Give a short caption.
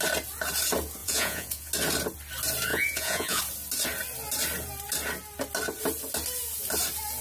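Metal spatula scraping and clanking against a metal wok in irregular strokes as pieces of chicken are stir-fried, the chicken sizzling in the hot oil underneath.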